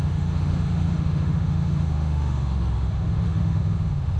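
2006 Ducati Monster 620's air-cooled L-twin engine running at low revs while the bike crawls in slow traffic, its pitch dipping briefly around the middle.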